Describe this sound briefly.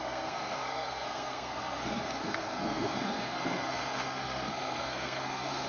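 Fendt 936 Vario tractor's engine working under load as it pulls a six-furrow plough through the soil, growing steadily louder as it approaches.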